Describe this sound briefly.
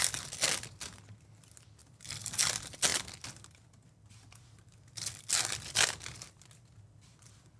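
Foil wrappers of Topps Chrome baseball card packs being ripped open one after another with a crinkling tear.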